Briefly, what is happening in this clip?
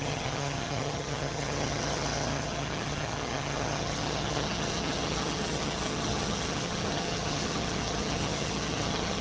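Tractor engine running steadily.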